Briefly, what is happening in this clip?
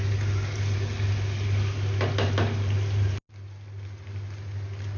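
Chicken pieces and onions frying in hot oil in a wok, a steady sizzle with a few clicks of a spatula against the pan. The sizzle breaks off abruptly a few times and builds back up.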